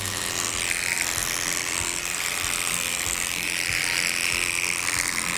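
Cordless electric dog clippers running steadily while clipping the coat behind a miniature poodle's ear. The buzz shifts in tone as the blade moves through the hair.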